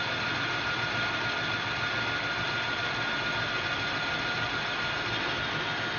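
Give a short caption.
Metal lathe running, its spindle turning a steel shaft held between the chuck and the tailstock centre while the tool takes a turning cut. A steady high whine sits over the even machine noise.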